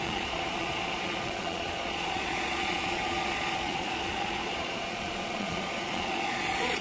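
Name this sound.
hair dryer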